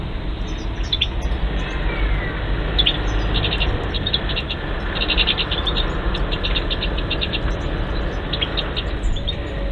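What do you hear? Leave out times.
Caged European goldfinches calling in short chirps and twitters, with quick runs of ticking notes, over a steady low rumble.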